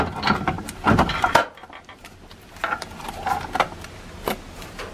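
Plastic clicks and knocks from a Mainstays kitchen scale's housing being handled and fitted together, with a sharp knock about one and a half seconds in. The sound then drops away suddenly, and only fainter scattered clicks follow.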